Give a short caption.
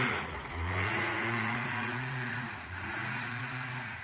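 Air-cooled two-stroke Piaggio SKR scooter engine with a 172 cc Malossi kit, completely untuned, driving a home-built racing lawn tractor at high revs.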